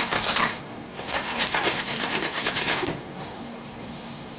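Hands rubbing a wet, soapy wool felt cone against bubble wrap in quick strokes, about six or seven a second, to felt it. There is a short pause about a second in, and the rubbing stops about three seconds in.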